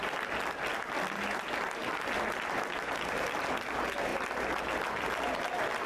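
Audience applauding steadily, many hands clapping at once as a standing ovation.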